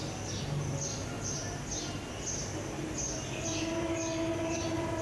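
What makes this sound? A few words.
bird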